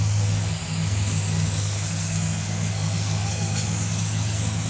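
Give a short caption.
Airless paint sprayer at work: the pump runs with a steady low drone while the spray gun hisses as it atomizes paint onto the door.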